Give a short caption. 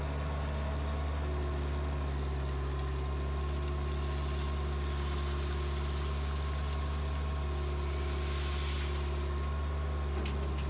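Bobcat 843 skid steer loader's engine running steadily under work.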